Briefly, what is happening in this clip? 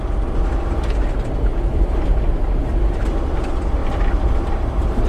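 Steady in-cab drone of a Volvo 780 semi truck cruising on the interstate at about 45 mph: engine and tyre rumble, heaviest in the low end.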